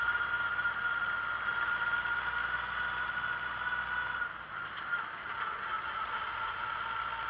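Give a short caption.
Antique farm tractor engine running steadily on the road, heard from the tractor itself, with a high steady whine over it that wavers slightly in pitch.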